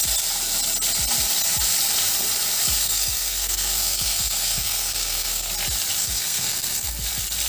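Spice-coated okra pieces hitting hot mustard oil in a metal kadai: a loud sizzle that starts abruptly as the okra goes in, then steady frying hiss.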